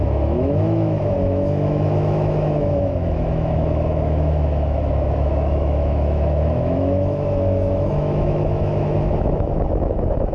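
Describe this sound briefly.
Can-Am Maverick X3 Turbo RR's turbocharged three-cylinder engine, heard from inside the cab while driving, revving up and down with the throttle several times, holding steady between.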